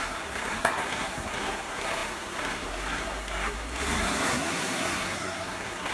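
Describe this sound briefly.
Diesel engines of heavy road-building machines running under work.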